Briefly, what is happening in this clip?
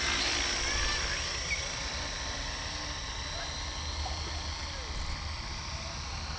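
Electric RC helicopter, an Ikarus Eco 7 in a Bell Jet Ranger body, flying circuits.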